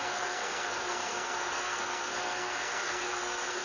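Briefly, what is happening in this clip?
Home-built electric jet-drive pump running in a test tank: its brushless motors whine over the rush of water churning through the pump and out of the outlet pipe.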